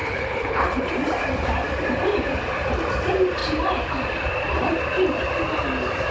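Osaka Metro 5300-series subway train running through a tunnel, heard from inside the car: a steady low rumble of the wheels on the rails, with a faint steady high whine.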